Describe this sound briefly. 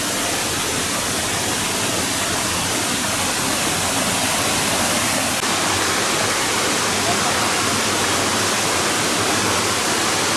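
Creek water rushing steadily over rocks and small cascades, an even, unbroken rush.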